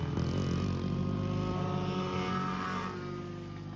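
Racing go-kart engines running hard on track, several at once, their pitch rising and falling as the karts accelerate and pass. The sound drops back a little about three seconds in.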